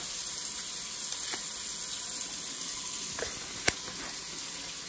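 Oil heating in a frying pan, sizzling with a steady hiss and a few sharp pops and spits.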